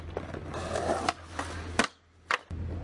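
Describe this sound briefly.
Skateboard wheels rolling on smooth concrete in three runs, each broken off by sharp clacks of the board popping and hitting the ground. These are missed heelflip late shuvit attempts: the board flips away from the skater's feet and clatters down on its own.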